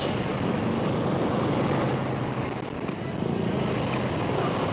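Motorcycle engine running steadily while riding, under a loud, even rush of wind noise on the microphone.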